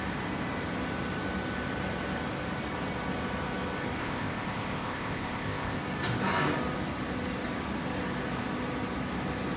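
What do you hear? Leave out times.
Automatic horizontal hydraulic baler running.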